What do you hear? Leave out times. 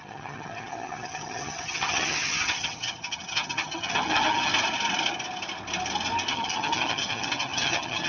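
Sugarcane harvester running under load, its engine droning while the cutters chop and crackle through cane stalks.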